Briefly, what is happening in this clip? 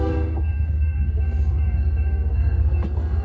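Diesel freight trains sounding their air horns in several blasts as they approach.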